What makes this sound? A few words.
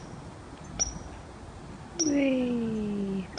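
bird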